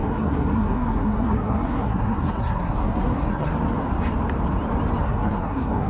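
A run of about a dozen short, high-pitched chirps, roughly three a second, starting about one and a half seconds in, over a steady low rumble.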